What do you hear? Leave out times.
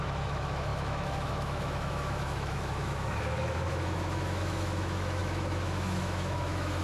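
Massey Ferguson 235 tractor engine running steadily under load while driving a PTO flail mower through grass.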